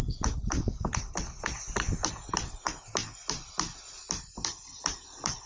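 Silicone pop-it fidget toy's bubbles pressed one after another with a pen tip, each giving a sharp pop, about three or four a second and spacing out a little toward the end. A low rumble under the first couple of seconds fades away.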